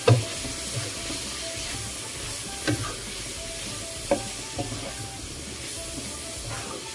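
Yardlong beans and pork sizzling in a wok as a wooden spatula stirs them, with a few sharp knocks of the spatula against the pan.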